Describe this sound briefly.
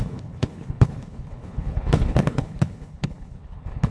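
Fireworks display.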